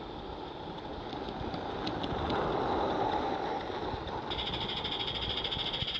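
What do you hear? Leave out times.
Small live-steam garden-railway locomotives running past on the track, a noisy steam hiss with a few light clicks that swells as an engine comes close.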